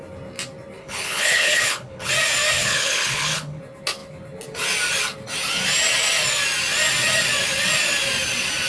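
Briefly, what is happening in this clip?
Ingco 18 V cordless drill with a replacement motor being test-run in a series of trigger pulls, about seven in all. Each time the motor spins up with a rising whine and runs steadily.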